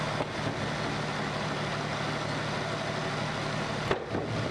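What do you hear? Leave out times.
Diesel engine of a Wood-Mizer LT40 sawmill (Yanmar) running steadily.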